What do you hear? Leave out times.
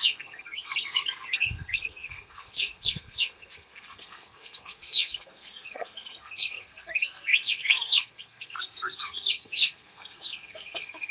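Many small songbirds chirping and calling together, quick sharp high calls overlapping one another.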